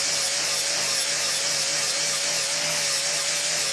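Angle grinder with a flap disc grinding the edge of a steel lawnmower blade held in a vise, resharpening it. The motor holds a steady whine under a loud grinding hiss.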